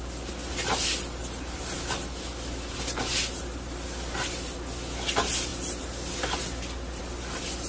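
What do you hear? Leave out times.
Bread dough being kneaded by hand on a floured wooden board.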